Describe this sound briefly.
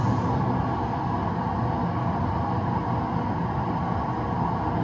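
Train-driving simulator playing the steady running noise of an electric train at about 88 km/h: a continuous low rumble of wheels on rails and running gear, with no distinct clicks or announcements.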